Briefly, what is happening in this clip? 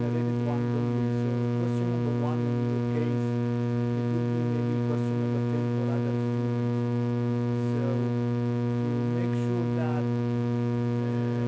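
Steady electrical mains hum in the recording: a low, unchanging drone with a stack of higher overtones, and a faint voice barely showing through beneath it.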